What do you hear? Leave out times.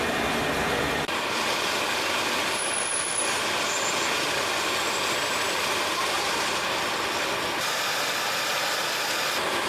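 Steady drone of running factory machinery, with several constant tones that shift abruptly a few times.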